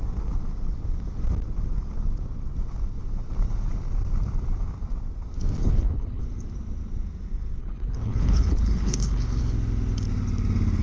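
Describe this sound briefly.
Motorcycle riding at road speed: heavy wind rush on the microphone over the engine's low drone.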